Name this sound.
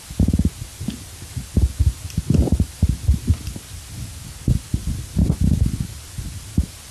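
handling noise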